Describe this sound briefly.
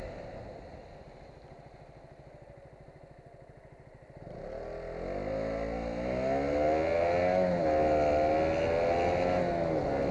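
Motorcycle engine under way.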